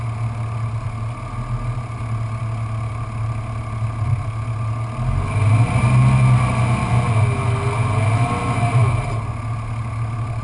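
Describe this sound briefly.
Engine of a small off-road vehicle driving on sand tracks, its revs rising and falling as the throttle is worked.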